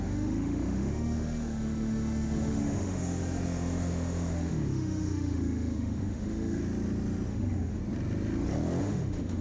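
Kawasaki Brute Force 750 quad's V-twin engine pulling under load, its pitch rising and falling with the throttle: it picks up about a second in, eases off about halfway through and dips again briefly near the end.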